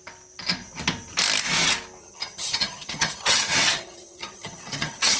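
Cordless impact wrench hammering lug nuts loose on a car wheel, in several short bursts about a second apart.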